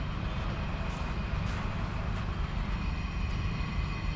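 Steady low rumble of outdoor city ambience, distant traffic, with wind buffeting the microphone.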